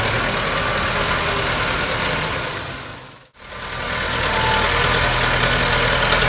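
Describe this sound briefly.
JCB 3CX backhoe loader's diesel engine running steadily as the machine works, its level rising and falling.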